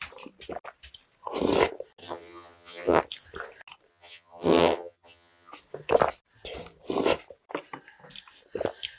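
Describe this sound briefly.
Close-miked chewing and crunching of spoonfuls of Jolly Pong puffed-wheat cereal and Oreo cookies in milk, in irregular crunchy bites.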